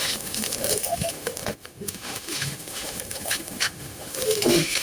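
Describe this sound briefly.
Lumps of dry sand-cement crushed and crumbled in bare hands: gritty crunching and crackling, with loose sand pouring down between the fingers.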